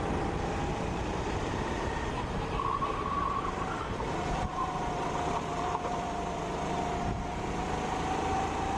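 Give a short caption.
270 cc four-stroke kart engine running hard while lapping, heard from the driver's seat over a steady rush of noise.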